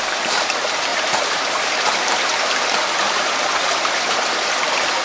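A stream rushing steadily: an even, unbroken watery hiss.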